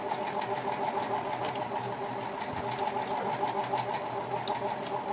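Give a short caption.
A steady mechanical hum, with faint scattered clicks and smacks from people eating rice and fish with their hands.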